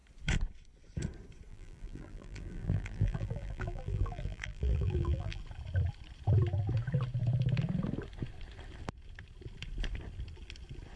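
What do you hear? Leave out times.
Muffled underwater gurgling and bubbling heard through an action camera's waterproof housing, with scattered sharp clicks and knocks.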